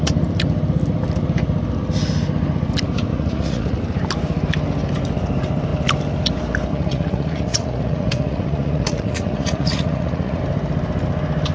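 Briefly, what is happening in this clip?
A boat engine running steadily at low speed, with many light clicks and taps scattered through it.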